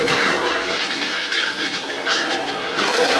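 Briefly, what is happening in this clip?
Muscle car doing a burnout: the engine is held at high revs while the rear tyres spin and squeal on concrete.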